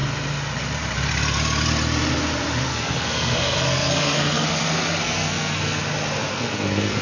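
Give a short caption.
Road traffic going around a roundabout: cars, pickups and minibuses passing one after another, with engine hum and tyre noise swelling and fading and engine pitch rising and falling as vehicles slow and pull away.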